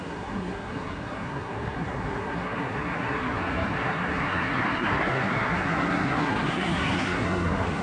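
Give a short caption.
A passing vehicle.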